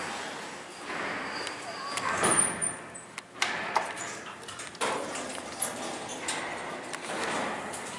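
Footsteps and the hall call button clicking, then the elevator's doors sliding open on a Dover traction elevator.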